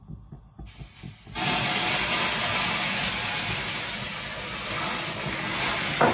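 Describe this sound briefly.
Water poured into a pan of hot caramel, hissing and sizzling as it boils up.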